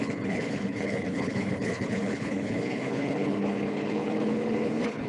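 A vehicle engine running steadily at a low speed, stopping about five seconds in and fading away quickly.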